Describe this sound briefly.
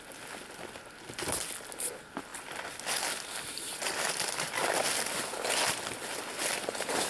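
Footsteps crunching and rustling through dry leaves, twigs and brush on a forest floor, in irregular bursts with a couple of short pauses.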